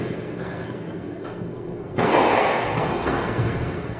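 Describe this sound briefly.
Squash ball being hit.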